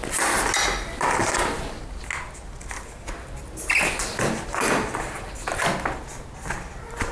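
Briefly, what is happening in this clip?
Kodak T210 tripod being set up by hand: its leg sections sliding out and the leg flip locks snapping shut, giving irregular sharp plastic and metal clicks, knocks and short rattles.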